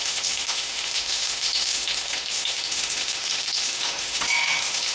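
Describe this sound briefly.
Breaded schnitzel frying in a pan, sizzling and crackling.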